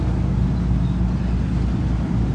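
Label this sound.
boat engine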